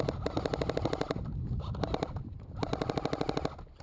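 Airsoft gun firing full-auto: rapid, evenly spaced shots in three bursts, a long one at the start, a short one about two seconds in and another of about a second near the end.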